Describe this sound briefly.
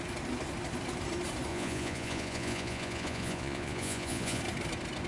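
Class 37 diesel-electric locomotive D6737, its English Electric V12 diesel working hard as it accelerates away from a speed restriction, heard from the train it is hauling.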